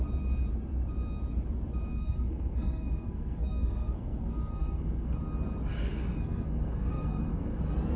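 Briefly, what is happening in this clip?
Semi-trailer truck reversing.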